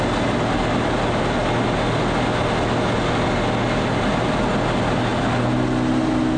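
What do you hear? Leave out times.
Turbocharged race-truck engine under full load at high speed, with heavy wind rush past an exterior camera.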